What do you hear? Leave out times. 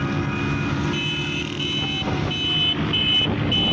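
Motorcycles running alongside horse carts, with vehicle horns sounding.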